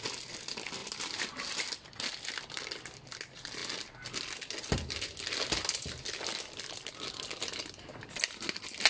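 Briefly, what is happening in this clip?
Clear plastic bag crinkling and rustling in irregular crackles as hands unwrap a drone's radio controller from it.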